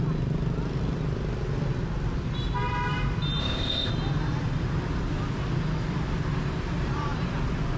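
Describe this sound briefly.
Busy street traffic of motorbikes, scooters and cars passing with a steady engine rumble, broken by short horn toots.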